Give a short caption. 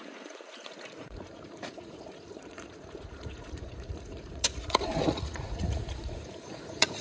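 Chicken bubbling in liquid in a large aluminium pot.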